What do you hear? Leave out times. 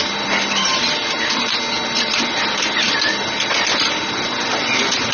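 Irregular small clicks and taps of wires and fittings being handled inside a gas cooktop's tray, over a steady hiss.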